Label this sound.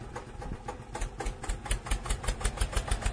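tractor engine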